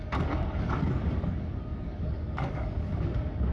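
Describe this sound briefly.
Airport baggage carousel running: a steady low rumble from the moving slatted belt.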